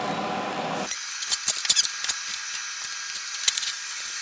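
A faint steady hiss, then after about a second faint irregular clicks and rustles: gloved hands handling and holding a flattened copper backing piece against the steel wheelhouse repair panel.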